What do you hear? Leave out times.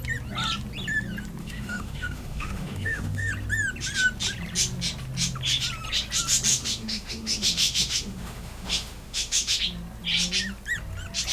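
Three-week-old Pomeranian puppies squeaking and whimpering in short high calls, several falling in pitch, with bursts of rapid clicking.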